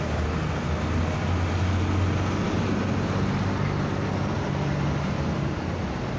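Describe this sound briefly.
Road traffic on a busy highway: a steady mix of passing car and truck engines and tyre noise, with a low engine hum throughout.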